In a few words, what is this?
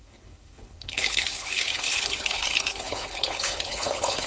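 drink dispenser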